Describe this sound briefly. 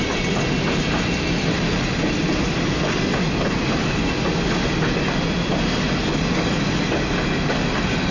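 Empty coal cars of a CSX freight train rolling steadily past, a continuous rumble laced with rapid clicking and clatter from the wheels on the rails.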